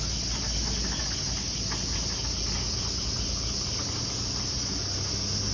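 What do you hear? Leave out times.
Steady high-pitched chorus of insects singing in the trees, over a low background rumble.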